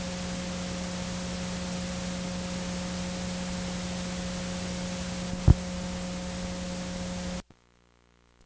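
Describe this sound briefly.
Steady electrical hum and hiss on an otherwise empty soundtrack.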